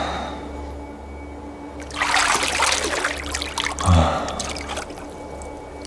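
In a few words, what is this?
sigh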